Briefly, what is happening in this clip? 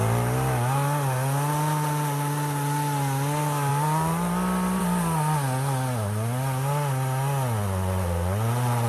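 Partner 351 two-stroke chainsaw idling steadily.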